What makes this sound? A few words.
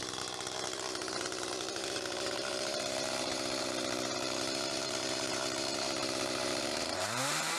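chainsaw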